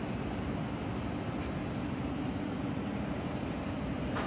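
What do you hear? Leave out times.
Steady drone of machinery in an industrial laundry running a continuous batch tunnel washer line, with a low steady hum underneath.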